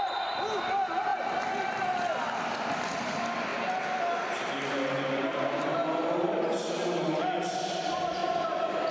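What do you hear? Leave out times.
Live youth basketball play in a large sports hall: the ball dribbling on the hardwood court, with players' and bench voices calling out throughout.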